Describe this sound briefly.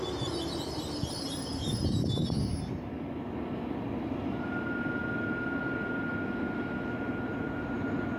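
Alstom Régiolis multiple unit at a station platform.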